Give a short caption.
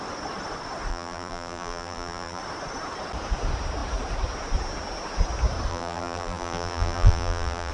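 Fast-flowing water and surf at a river mouth, a steady rush.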